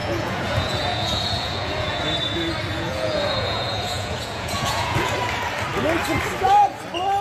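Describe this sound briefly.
Basketball bouncing on a hardwood gym floor, with voices of players and spectators echoing in the hall.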